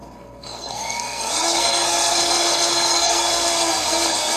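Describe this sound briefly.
Cordless drill drilling into a balsa model-airplane wing.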